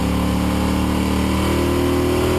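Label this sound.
motorcycle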